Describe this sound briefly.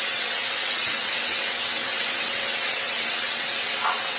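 Marinated chicken pieces sizzling steadily as they fry in oil in a nonstick pan, over a steady low hum.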